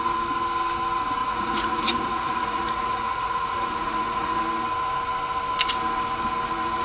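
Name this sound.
hum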